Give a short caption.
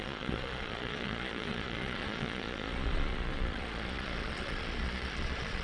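Nissan NT400 Cabstar's diesel engine running the Isoli PT160 boom lift's hydraulics.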